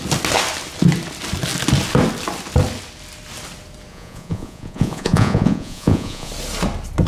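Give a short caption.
A cardboard product box being handled.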